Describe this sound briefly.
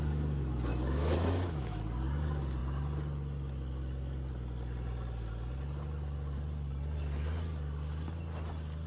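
Turbo-diesel 4WD engine working up a steep rocky climb, its pitch rising and falling with the throttle.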